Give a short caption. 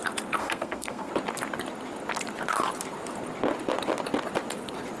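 Stick of white chalk being bitten and chewed close to the microphone.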